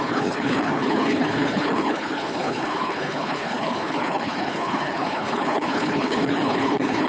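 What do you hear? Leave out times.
Metal lathe running steadily while its cutting tool turns down a steel bar, shearing off a continuous spiral chip: a steady machine drone with slight swells in loudness.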